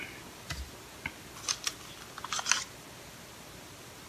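A few faint light clicks and taps of paint cups being handled and set down on the worktable, with a small cluster of clicks a little before the end.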